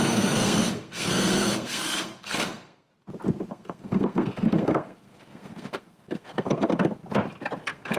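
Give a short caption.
Cordless drill with a flat spade bit boring the 14 mm clearance holes deeper into a wooden boat stem.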